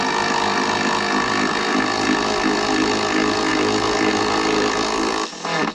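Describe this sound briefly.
Cordless power drill running at a steady speed under load in long pulls, on deck stair framing where lag bolts are being set.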